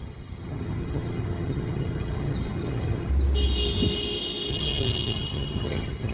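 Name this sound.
traffic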